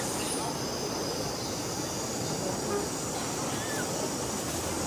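Outdoor ambience: a steady background hiss with a faint, even insect drone high up, and a few faint short chirps.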